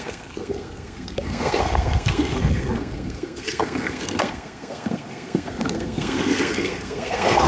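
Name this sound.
kayak paddling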